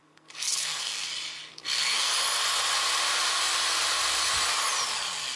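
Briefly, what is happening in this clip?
Corded electric hand drill with a 1/8-inch bit boring through a square metal antenna boom held in a vise.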